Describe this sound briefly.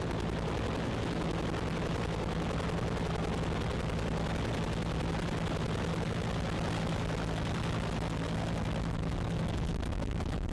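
Bell UH-1 Iroquois "Huey" helicopter flying close, loud and steady: the rapid slapping of its two-bladed main rotor over the constant drone of its engine.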